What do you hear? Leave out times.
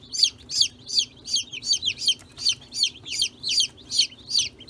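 Newly hatched chicken chicks peeping in a brooder.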